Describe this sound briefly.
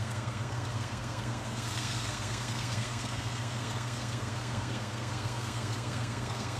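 Battered fish pieces deep-frying in hot oil.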